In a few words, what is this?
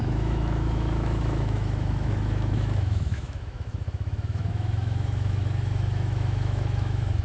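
motorbike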